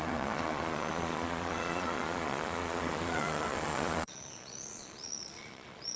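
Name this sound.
cat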